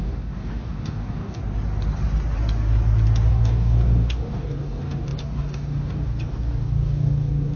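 A low motor rumble that swells twice, with small sharp clicks over it from a person chewing food close by.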